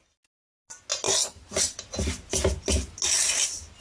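Metal fork scraping and stirring through crumbly flour-and-shortening dough against a stainless steel bowl, in a quick run of scrapes that starts about a second in. Cold water is being worked into the piaya dough a spoonful at a time.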